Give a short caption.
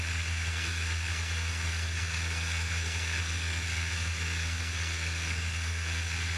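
Piper Warrior's four-cylinder Lycoming engine and propeller running steadily on approach to land, a deep drone with a constant rush of air over the wing-mounted microphone.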